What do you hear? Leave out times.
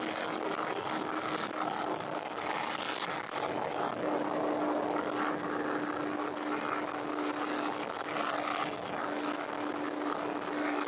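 Modified Yamaha FZ150i single-cylinder four-stroke, bored to 63 mm, cruising at highway speed with a steady engine drone, heavily mixed with wind rushing over the microphone and tyre noise.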